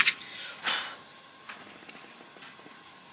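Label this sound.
knocks and birds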